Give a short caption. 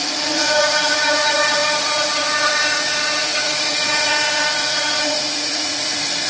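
CNC router spindle running steadily with a high whine while its bit carves grooves and a beaded border into a wooden panel, over the hiss of the cut.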